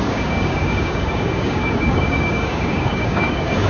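Steady low rumble and hiss of background noise in a large airport terminal hall, with a thin, steady high tone that comes in just after the start.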